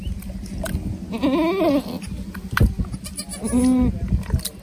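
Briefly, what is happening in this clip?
Doe goat in labour bleating, about five drawn-out calls that rise and fall in pitch.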